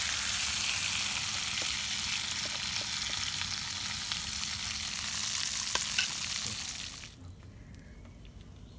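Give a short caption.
Hot oil sizzling steadily as spice-coated trigger fish fries in a shallow pan.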